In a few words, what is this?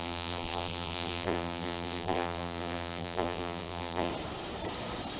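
steam train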